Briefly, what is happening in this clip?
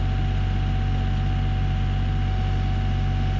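Kioti 3510 compact tractor's diesel engine running steadily, powering a three-point-hitch log splitter.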